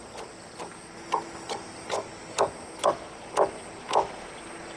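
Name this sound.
wood knocking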